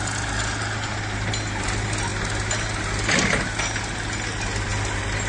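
Massey Ferguson tractor's diesel engine running steadily as it pulls a trolley loaded with mud, with one short knock about three seconds in.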